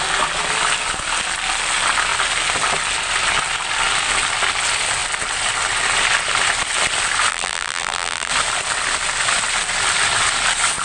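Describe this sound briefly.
Marinated chicken pieces deep-frying in hot oil in a wok.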